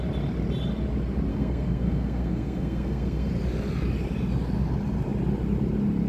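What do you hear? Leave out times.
Steady low rumble of a moving vehicle and the surrounding city traffic of cars and motor scooters.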